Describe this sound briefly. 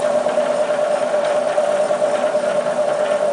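Bridgeport milling machine running, a 3/16-inch slot drill cutting a keyway in a shaft: a steady machine hum with a constant pitched whine.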